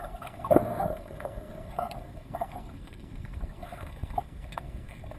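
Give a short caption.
Muffled underwater sound of moving water, picked up by a camera held below the surface, with a few sharp knocks.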